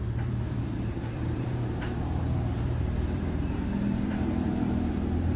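An engine running steadily: a low hum that grows a little louder and deeper about three and a half seconds in.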